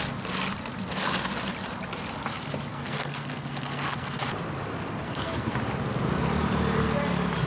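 A paper bag rustling and crinkling as fried snacks are scooped and tipped into it, in uneven crackles. About halfway through a vehicle engine hum comes in and grows steadily louder.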